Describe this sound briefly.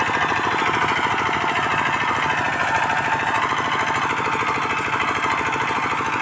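Two-wheel walking tractor's single-cylinder diesel engine running steadily under load while tilling soil, with a rapid chugging beat.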